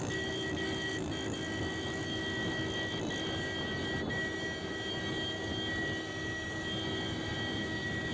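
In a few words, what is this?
vehicle horn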